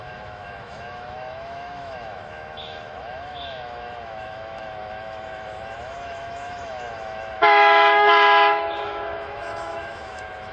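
A freight train's SCT-class diesel locomotives approach with a steady, slowly wavering drone. About seven seconds in comes one loud horn blast of just over a second, cutting off sharply with a short fading tail.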